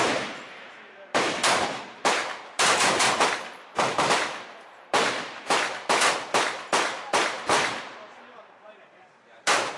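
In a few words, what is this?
pistol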